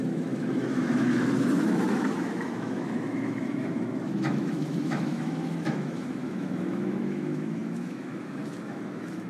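Road traffic going by, a steady low hum that swells louder about half a second in as a vehicle passes, with a few light clicks midway.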